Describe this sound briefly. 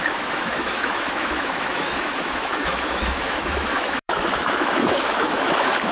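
Shallow stream running over rocks.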